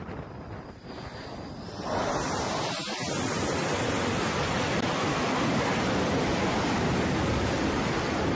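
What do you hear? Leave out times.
Jet engine noise on an aircraft carrier flight deck.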